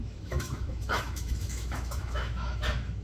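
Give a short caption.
Beagle panting in a series of short, irregular breaths while it moves about begging for a treat.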